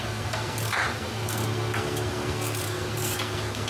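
Hand tools clinking on metal, irregular sharp clinks with one louder strike about a second in, over a steady low hum.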